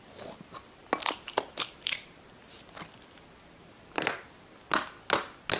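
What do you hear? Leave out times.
Thick, dough-like slime making small scattered crackles and squishes as it is scooped and handled.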